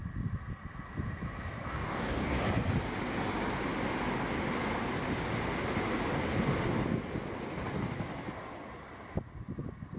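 Southeastern electric multiple-unit train running through the station at speed without stopping: a rushing roar of wheels on rails and air that builds over a couple of seconds, stays loud for about five seconds as the carriages pass close by, then fades as the train draws away.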